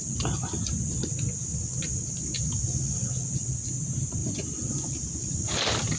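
Insects droning steadily at a high pitch, with light clicks and taps as plastic food containers are handled. A short, loud rustle comes near the end.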